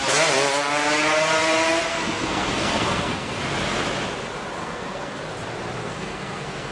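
Bugatti Veyron Grand Sport's quad-turbo W16 engine starting up: it fires a moment in and flares, rising in pitch for a second or two. It then settles to a steady idle.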